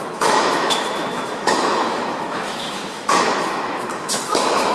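Tennis ball being struck, four sharp hits about a second and a half apart, each ringing out with a long echo in the indoor hall.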